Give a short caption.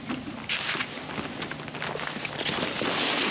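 Zucchini leaves and stems rustling and crackling as they are pushed aside and handled, with scattered sharp clicks and snaps as the fruit is cut off the plants with a knife.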